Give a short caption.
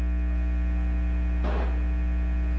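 Steady electrical mains hum, with a few faint, brief sounds over it.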